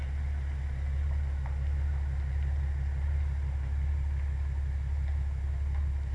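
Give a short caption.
A truck engine running steadily with a low rumble as it slowly tows a trailer loaded with a wooden cabin.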